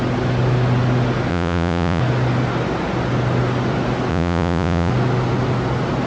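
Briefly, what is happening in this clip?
Steady hum and rush of air from a standing SRT Red Line electric train's air conditioning and auxiliary equipment.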